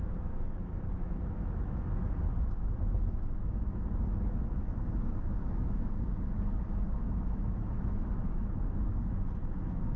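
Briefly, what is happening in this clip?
Car driving at steady speed: a continuous low rumble of tyre, road and engine noise.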